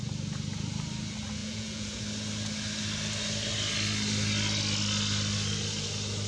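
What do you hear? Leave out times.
A motor engine running steadily.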